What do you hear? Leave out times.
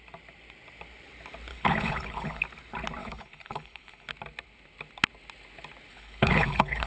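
Cars driving through flood water over a road, their tyres throwing up sprays and wakes of water.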